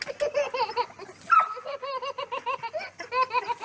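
Toddler laughing in quick, repeated ha-ha-ha bursts, with one loud, sharp cry about a second in.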